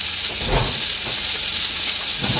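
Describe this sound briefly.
Spiced chicken pieces sizzling steadily in hot rice bran oil in a frying pan on medium-high heat, with a few faint knocks in the background.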